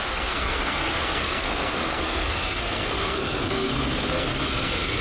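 A steady low rumble with a hiss.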